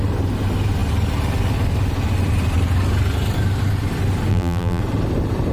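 Hero Xtreme 125R's single-cylinder engine running steadily through a loud exhaust while riding at low speed, with a constant rush of wind noise over it.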